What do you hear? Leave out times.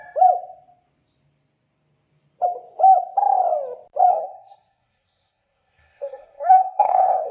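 Spotted dove (tekukur) cooing.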